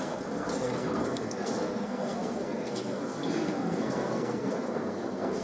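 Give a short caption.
Scattered hand clapping and murmuring voices from an audience in a hall.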